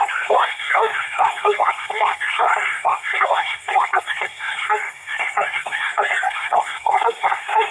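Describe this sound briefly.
Mixed bird-call recording of a watercock (ayaman), a white-breasted waterhen (wak wak) and a tikusan crake calling together.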